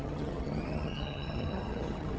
St. Gallen (CH), main station, hall
recorded june 16, 2008. - project: "hasenbrot - a private sound diary"